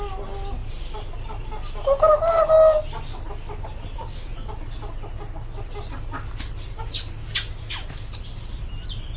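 Chickens clucking, with one louder, slightly rising call lasting about a second, about two seconds in, over a steady low rumble; scattered short clicks and scratches follow.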